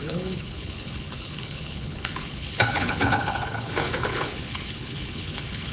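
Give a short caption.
Rockfish fillets searing in oil in a hot pan, a steady sizzle.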